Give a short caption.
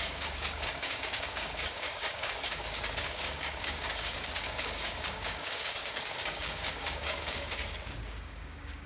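Playa Crawler's Jansen-linkage walking mechanism running: its electric motors drive the crankshaft through chains, and the rows of steel leg linkages clatter in a fast, even rhythm.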